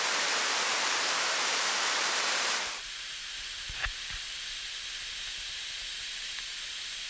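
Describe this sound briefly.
Floodwater pouring over the stone face of Derwent Dam in overflow: a loud, steady rush.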